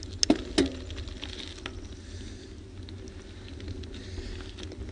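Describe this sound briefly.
Steady low rumble of movement and wind on a camera carried along a rough paved lane.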